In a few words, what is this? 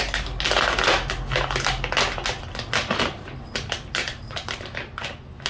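plastic bag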